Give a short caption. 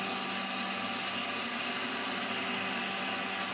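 CNC milling machine's end mill cutting a pocket in a cast iron block: steady spindle and cutting noise.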